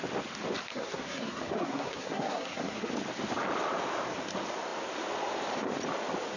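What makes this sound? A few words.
voices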